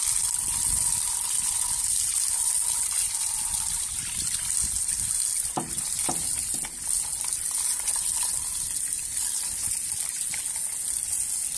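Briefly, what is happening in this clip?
Water splashing and dripping as a plastic toy is swished, dunked and lifted in a bucket of muddy water, with water streaming off it each time it comes up.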